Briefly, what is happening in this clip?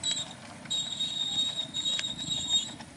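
Miniature ride-on train rolling along its track: a low rumble of wheels on rails with scattered clicks.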